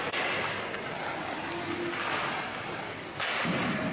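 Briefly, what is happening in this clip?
Ice hockey drill sounds on a rink: skate blades scraping and carving on the ice, with sticks and pucks knocking and thudding.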